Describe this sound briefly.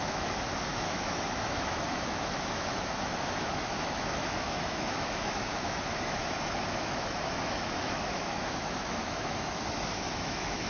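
Muddy floodwater pouring down a concrete weir face in a steady, loud, unbroken rush, the river swollen by heavy rain.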